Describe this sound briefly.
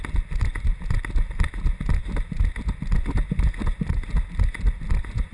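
GoPro camera strapped to a moving golden retriever: a dense, jostling rumble of rapid bumps and knocks as the camera is shaken with the dog's movement.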